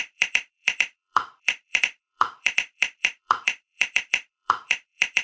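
Smartphone keyboard typing clicks: quick, sharp taps at about three or four a second, with a lower-pitched click about once a second, over dead silence.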